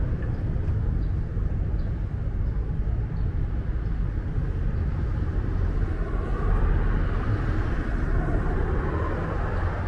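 Street ambience with a steady low traffic rumble; a passing vehicle swells louder about two-thirds of the way through.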